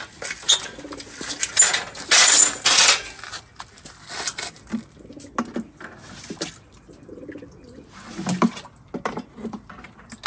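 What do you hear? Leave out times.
Pigeons cooing on and off inside metal transport crates.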